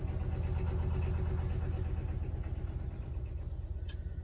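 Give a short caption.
A narrowboat's old Lister diesel engine idling with a steady, even chug, smooth-running "like a kitten".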